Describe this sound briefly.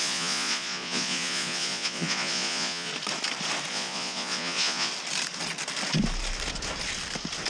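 Cross-country skis sliding and scraping over snow in a steady hiss, with scattered clicks from ski poles being planted and a few dull thumps.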